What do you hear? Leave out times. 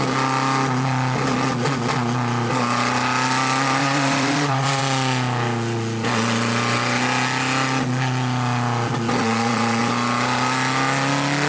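Lancia Fulvia HF F&M barchetta's narrow-angle V4 engine under racing load, heard from the open cockpit. The revs climb, drop and climb again over and over through the bends.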